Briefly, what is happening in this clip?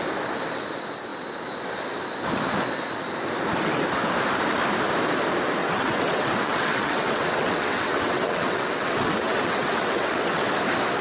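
Airflow rushing over an FPV aircraft's onboard camera in flight, with a thin, high motor-and-propeller whine that wavers slightly in pitch and a fainter steady tone beneath it. The rush swells and eases a little as the craft manoeuvres.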